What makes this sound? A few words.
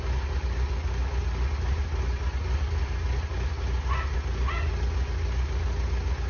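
motorcycle engine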